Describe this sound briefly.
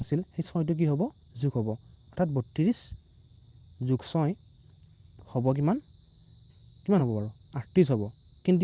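A man's voice speaking in short phrases over a steady high-pitched chirring of crickets.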